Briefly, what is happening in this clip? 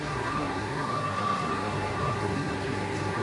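CNC router running while it cuts a sign board.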